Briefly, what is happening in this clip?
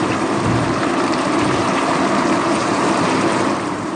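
Thick onion soup simmering in a frying pan: a steady bubbling, with a faint steady hum beneath it.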